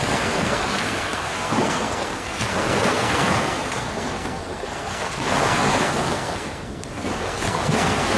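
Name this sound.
lake waves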